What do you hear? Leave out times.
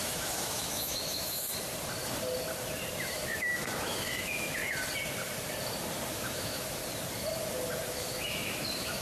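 Birds singing in spring woodland.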